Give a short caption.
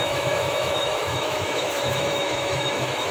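Dainichi DLG-8 engine lathe running, a steady mechanical hum with one constant whine.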